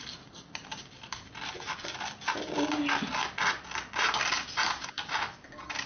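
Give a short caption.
Scissors cutting paper: a rapid, irregular run of crisp snips and paper rustle.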